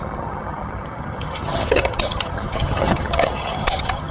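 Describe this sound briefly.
Tandoor-roasted chickens being pushed off metal skewers: crackling of the crisp roasted skin and meat tearing.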